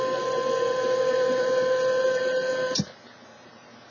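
Small 24-volt DC water pump running with a steady hum, then switching off abruptly with a click about three seconds in. The PLC has stopped it because the water level has fallen below the bottom capacitive sensor.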